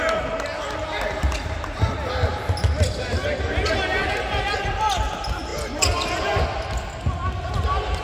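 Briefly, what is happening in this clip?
Basketballs bouncing on a hardwood court, with players' and coaches' voices carrying throughout, in a large arena.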